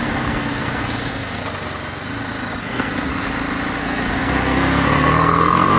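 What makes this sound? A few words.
motorcycle engine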